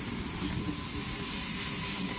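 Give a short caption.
Electric suburban passenger train pulling into the platform and braking to a stop, its rumble growing as it comes in, with a steady high-pitched squeal from the wheels and brakes.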